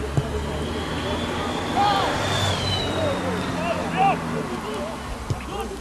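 Distant voices calling out across an outdoor football pitch, with a single thud of the ball being kicked about half a second in.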